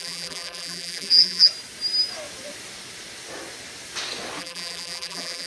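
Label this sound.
steam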